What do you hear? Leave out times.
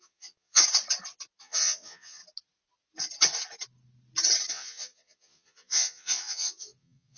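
Hands kneading a flour-and-water dough in a stainless steel mixing bowl.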